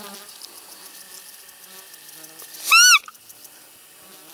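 One short, loud whistled squeak from a hand-held roe deer call, about three seconds in, rising and then falling in pitch: an imitation of a roe deer's fiep call, blown to lure roe deer in before the rut.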